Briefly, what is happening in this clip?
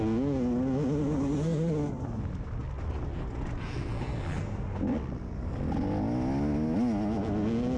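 TM 300 two-stroke motocross bike engine, heard from on board, revving hard and dropping off again and again as the rider opens and shuts the throttle through the lap, its pitch climbing and falling with each burst.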